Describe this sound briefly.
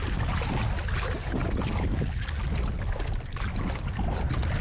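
Water splashing at the side of a small outrigger boat as hands work in the sea surface, over a steady rumble of wind on the microphone.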